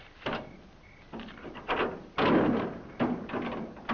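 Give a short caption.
Rear door and metal latch bar of a truck's cargo trailer being worked open: a run of clanks and thuds.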